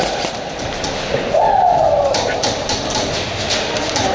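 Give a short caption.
Irregular sharp clicks and knocks, typical of airsoft guns firing and BBs striking the arena's walls and props.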